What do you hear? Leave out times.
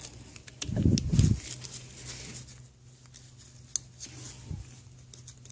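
Gloved hands fitting water pump parts over the drive shaft onto an outboard lower-unit housing: faint rustling, rubbing and light clicks.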